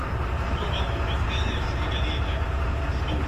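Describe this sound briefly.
Diesel engine of a MÁV class 628 (M62) locomotive idling, a steady deep rumble, with people's voices over it.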